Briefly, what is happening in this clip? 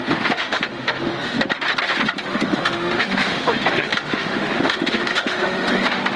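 Rally car at speed on a gravel stage, heard from inside the cabin: a loud, constant crunching and clatter of gravel striking the underbody, with the engine note rising and falling underneath.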